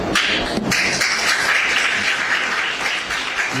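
Audience applause in a hall, opening with a few sharp claps and lasting about three and a half seconds.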